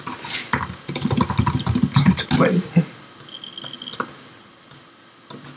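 Computer keyboard typing: a quick run of keystrokes lasting about two seconds, followed by a few scattered single clicks.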